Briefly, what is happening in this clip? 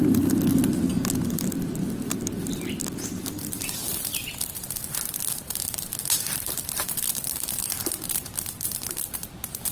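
Wood campfire crackling, with many sharp irregular pops and snaps.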